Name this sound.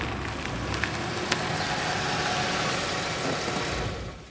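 car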